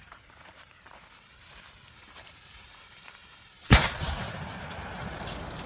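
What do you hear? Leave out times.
A gasoline fire burning low.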